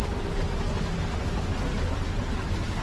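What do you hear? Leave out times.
Boat engine running steadily with a low rumble, a faint steady tone riding over it.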